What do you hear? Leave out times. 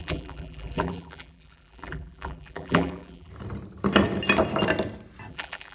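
Plaster piece-mold sections being taken apart by hand: irregular clunks and clinks as the hard pieces knock against each other and are set down on the table.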